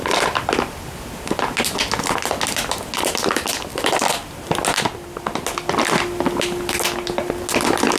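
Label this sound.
plastic packet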